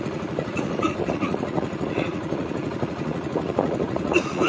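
Small fishing boat's engine running steadily, with a rapid, even throb.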